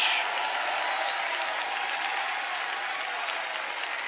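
Audience applauding, a little louder at first and then steady.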